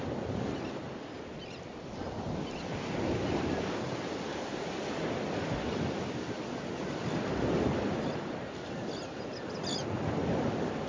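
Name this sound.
ocean waves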